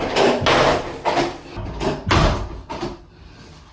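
Bathroom door banging and rattling in a small tiled room: about six loud thuds in the first three seconds, each dying away quickly, then quiet.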